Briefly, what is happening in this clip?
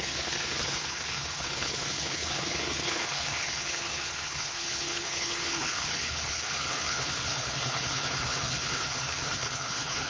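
Makita chainsaw running continuously while cutting into a dead tree trunk.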